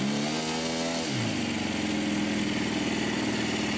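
ASP 5cc four-stroke glow engine on an RC model plane running at a steady idle, with one brief rev that rises and falls back in pitch over about a second near the start.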